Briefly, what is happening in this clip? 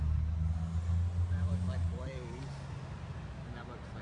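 Street traffic noise.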